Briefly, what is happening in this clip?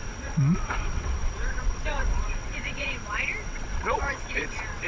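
Indistinct, faint chatter of several people in a raft, with a steady low rumble underneath.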